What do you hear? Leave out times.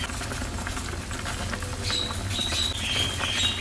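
Squid cooking in its black ink and liquid in a stainless steel wok, bubbling and crackling with many small pops.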